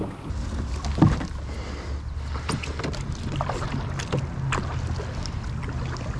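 A solo canoe being paddled with a double-bladed paddle: the blades swishing and splashing through the water, with a few sharp knocks, over a low wind rumble on the microphone.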